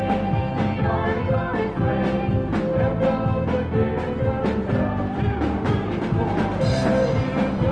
neoscenes: Young Marines practicing for parade
Prescott, AZ, USA, 1 July 2011, 19:49